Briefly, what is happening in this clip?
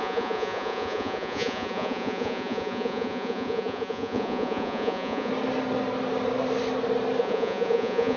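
Steady mechanical drone, an even hum of running machinery that does not change, with a couple of faint ticks.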